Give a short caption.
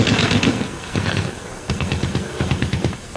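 Paintball markers firing in rapid volleys: quick strings of sharp pops, one burst after another with short pauses between them.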